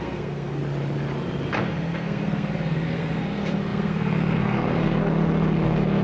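Propeller biplane's engine droning overhead, growing louder over the last couple of seconds. A car door shuts with a single sharp knock about two seconds in.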